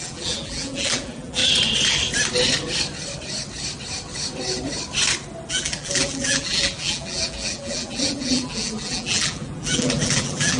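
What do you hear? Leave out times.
LEGO Rubik's cube solving robot at work: its motors whir in short stop-start moves as it grips, turns and flips the cube, with the plastic layers scraping and rasping.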